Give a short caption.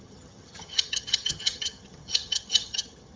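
Victorinox Explorer Swiss Army knife being handled, its blades and tools clicking and snapping as they are opened, worked and shut.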